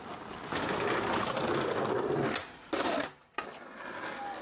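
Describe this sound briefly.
Skateboard wheels rolling on asphalt and concrete, broken again and again by sharp pops and clacks as the board is snapped and landed.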